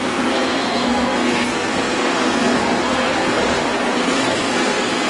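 Steady mechanical din of an automated machining cell, with its vertical lathes, conveyors and gantry robots running. A few faint brief hums and whines show over the even noise.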